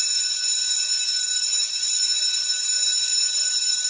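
A school bell ringing without a break, a shrill steady ring.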